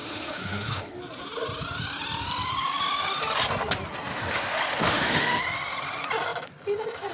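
Small electric motors and plastic gearboxes of toy remote-control monster trucks whining, the pitch rising and falling as they speed up and slow down. A single sharp knock comes about five seconds in.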